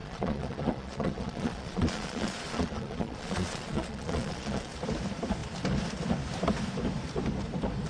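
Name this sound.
wind and rain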